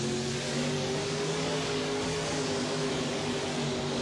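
Mini rod pulling tractor's supercharged engine running flat out at high revs as it hauls the sled down the track, a loud, steady note whose pitch holds nearly level.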